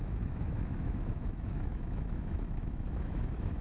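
Heavy wind rush on the microphone of a KTM 790 Adventure motorcycle being ridden at road speed, with its 799 cc LC8c parallel-twin engine running underneath. It is a steady, loud, low rumble with no sudden events.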